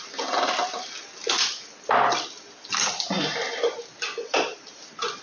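Pork ribs in sauce being scraped out of a Thermomix's stainless steel mixing bowl with its spatula and dropping into a serving dish: a handful of short knocks and wet plops, the loudest about two seconds in.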